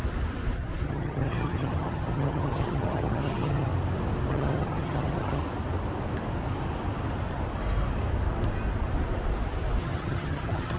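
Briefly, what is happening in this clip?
Busy city street ambience: steady road traffic noise from cars and buses, with passers-by talking.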